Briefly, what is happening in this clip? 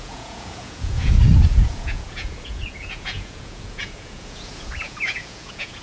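Small birds chirping and trilling in many short, high calls.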